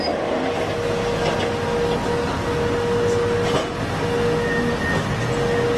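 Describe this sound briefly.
P&H electric rope shovel loading a BelAZ 75710 mining haul truck.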